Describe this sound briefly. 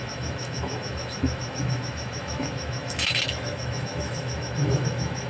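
An insect chirping steadily.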